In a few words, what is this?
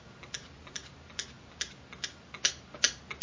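gearbox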